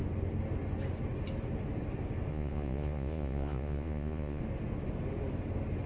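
Steady low drone of a cargo ship's machinery while the ship manoeuvres off its berth under bow thruster at maximum.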